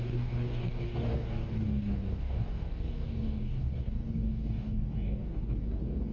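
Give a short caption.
Car engine heard from inside the cabin.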